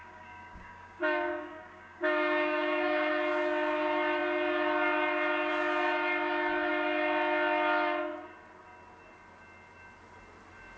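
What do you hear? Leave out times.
Air horn of VIA Rail F40PH-2 locomotive 6434 sounding five blasts of mixed length, long and short, with the last the longest: the warning for a level crossing. A low diesel rumble is heard before the first blast.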